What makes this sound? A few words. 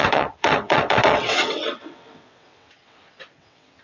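knocking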